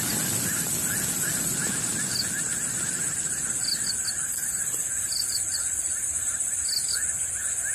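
Insect chorus: a steady high-pitched drone with a fast, even chirping beneath it, and short chirps in twos and threes every second or two.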